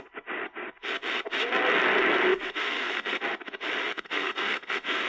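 Static hiss from a portable radio's speaker while it is tuned across the shortwave band, the noise cutting out and back in many times in quick succession, with a faint snatch of a station's voice about two seconds in.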